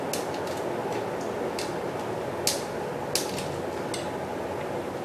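Plastic parts of a 1/60 Perfect Grade Gundam RX-178 Mk-II model kit clicking and snapping as they are handled, about seven sharp clicks with two louder ones in the middle, over a faint steady hiss.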